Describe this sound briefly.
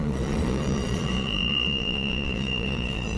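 Double-stack intermodal freight train rolling past with a steady low rumble from its wheels and well cars.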